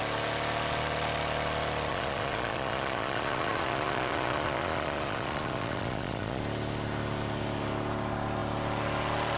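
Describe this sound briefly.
A 4x4's engine running at steady, slightly wavering revs as the truck pushes slowly through deep snow.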